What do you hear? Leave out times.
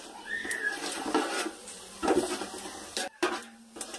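A metal spatula clinking and scraping against a metal cooking pot, in irregular strokes, as whole spices are stirred in oil and ghee.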